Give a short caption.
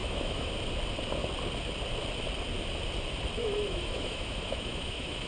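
Steady hiss of a trail camera's microphone.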